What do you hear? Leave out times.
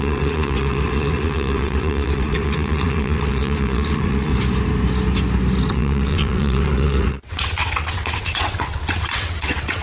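An engine idling steadily with a low hum, with a few faint bird chirps.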